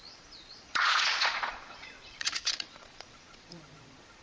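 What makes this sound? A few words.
rifle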